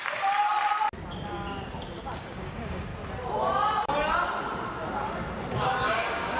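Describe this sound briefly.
Indoor basketball game: a ball bouncing on a hardwood court and players' voices, echoing in a large sports hall.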